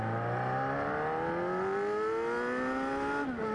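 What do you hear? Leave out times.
Kawasaki Z1000 inline-four engine running through a newly fitted 4-into-1 exhaust with its baffle insert in, accelerating under way.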